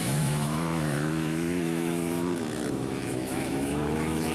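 Dirt-bike engines revving and running hard as motocross bikes race past, their pitch rising and falling.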